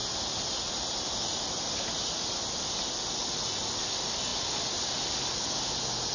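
Steady outdoor background ambience: an even, unbroken hiss with no distinct events.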